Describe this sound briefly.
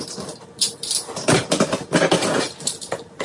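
Utility knife cutting along the packing tape on a cardboard parcel box: an irregular run of short scratching and scraping strokes.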